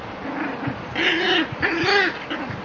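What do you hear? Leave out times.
Six-week-old puppies whining in a string of short, repeated cries.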